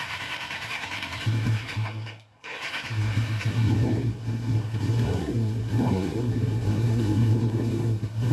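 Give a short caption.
Suzuki GS1100E's air-cooled inline-four engine starting on choke and a shot of starter fluid, its first start in 24 years.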